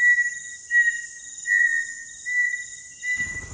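Insect chirping, like crickets at night: five short chirps, about one every three-quarters of a second, over a steady high hiss.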